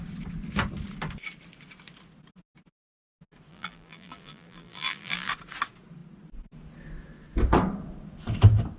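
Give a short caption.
A plastic dash panel sliding and knocking on a bare steel sheet while its outline is traced with a marker.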